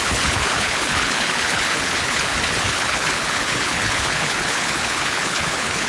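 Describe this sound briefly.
Steady, even rushing noise of open mountain air, with an unsteady low rumble beneath it, slowly growing fainter.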